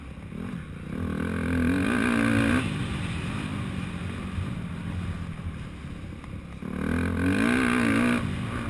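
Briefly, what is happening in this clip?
Dirt bike engine under racing load, heard from the rider's helmet, revving up and dropping back in several long pulls as the bike accelerates and shifts, with small clicks and knocks over it.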